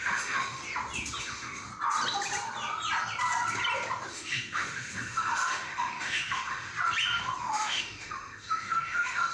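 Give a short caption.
Many birds chirping and squawking together in a dense, unbroken chatter of short calls.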